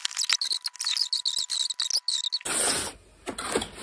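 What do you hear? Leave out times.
Scissors slitting the packing tape along a cardboard box, a run of small scratchy clicks.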